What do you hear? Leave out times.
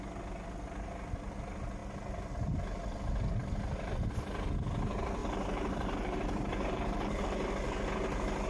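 Mercedes-Benz Actros 1840 tractor unit's inline-six diesel engine idling steadily.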